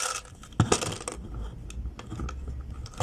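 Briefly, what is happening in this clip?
Miniature plastic Dubble Bubble gumball machine being handled and its turn knob twisted: several bursts of hard plastic clicking and rattling.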